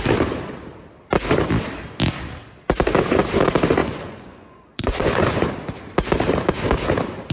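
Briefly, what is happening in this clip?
Fireworks display: aerial shells bursting in a continuous barrage.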